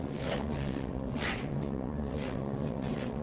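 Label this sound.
trowel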